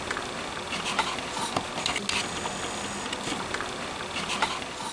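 A few scattered light clicks and ticks over a steady background hiss, the sharpest pair a little after two seconds in.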